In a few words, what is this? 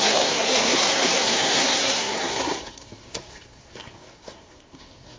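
pouring water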